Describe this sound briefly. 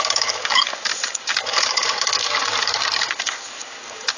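Rapid, irregular light clicking and rattling as the milling machine's X-axis moves and the DRO read head is slid along its glass scale, in three bursts with quieter gaps between.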